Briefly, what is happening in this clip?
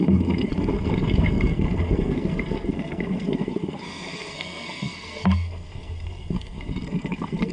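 Scuba diver breathing through a regulator.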